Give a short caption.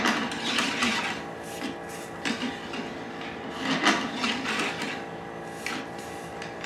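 A metal cleaning rod with a nylon .30 calibre bore brush being run back and forth through a Lee-Enfield No. 4 rifle's bore. Repeated rubbing, scraping strokes, with occasional light clicks.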